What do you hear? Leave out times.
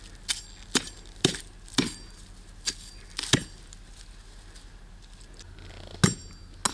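Kitchen utensils and dishes clinking and knocking during food preparation.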